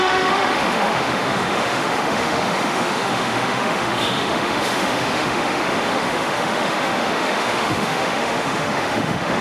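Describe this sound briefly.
A train in motion, a steady, even rush of wheel and track noise that holds at one level throughout.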